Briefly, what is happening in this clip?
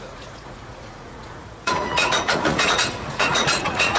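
Hand-cranked geared deck windlass on a Thames sailing barge being wound to hoist the mast, its pawls and gears clicking.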